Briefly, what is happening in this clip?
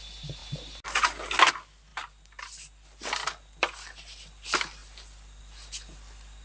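Machete chopping a green bamboo pole.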